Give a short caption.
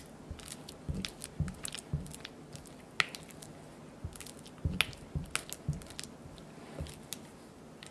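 Spatula mashing and smearing softened unsalted butter against the sides of a glass mixing bowl: soft squishing with irregular light clicks and taps of the spatula on the glass.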